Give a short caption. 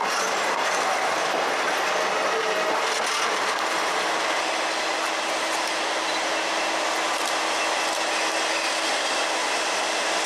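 V/Line diesel-hauled passenger trains moving through the station. Steel carriage wheels click over rail joints as the carriages roll slowly past.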